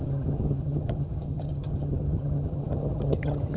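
Wind buffeting the microphone: a loud, steady low rumble, with a few faint clicks about three seconds in.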